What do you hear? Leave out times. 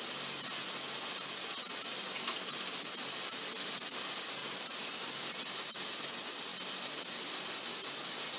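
Kitchen tap running steadily into a stainless steel sink, a constant hiss of water as hands are washed under the stream.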